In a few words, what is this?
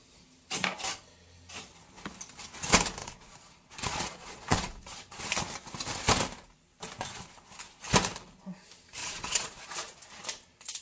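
roasting pan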